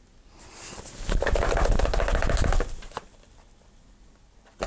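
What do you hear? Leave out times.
A cardboard retail box being slid out of its cardboard sleeve.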